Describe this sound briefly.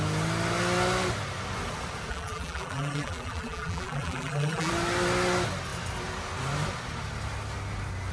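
Can-Am Maverick side-by-side's Rotax engine, heard from inside the open cab and driven hard on dirt. Its pitch climbs again and again under full throttle and falls back each time the throttle comes off, over steady drivetrain and road rumble.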